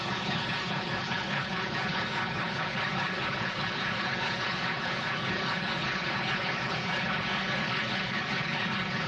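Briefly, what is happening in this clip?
Norfolk & Western articulated steam locomotive working under load, its exhaust beating in a steady, rhythmic chuff over a continuous roar.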